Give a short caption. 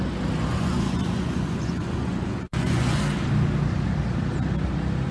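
Street traffic noise: motorcycles and other vehicles passing with engines running.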